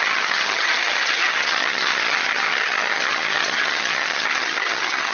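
Audience of schoolchildren applauding: dense, steady clapping that thins out near the end.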